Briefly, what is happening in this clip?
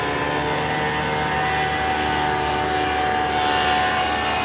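Powered paraglider's paramotor engine and propeller droning steadily.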